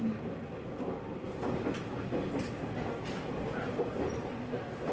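KiHa 120 diesel railcar running over station pointwork, heard from inside the car: a steady rumble with irregular wheel clacks as the wheels cross rail joints and points.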